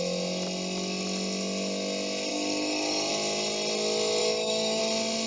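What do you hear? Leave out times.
Car engine heard through a knock-monitoring listening device, pulling under load with its pitch slowly rising. A few faint ticks of very slight pinging ride on top: light detonation from advanced ignition timing, still acceptable.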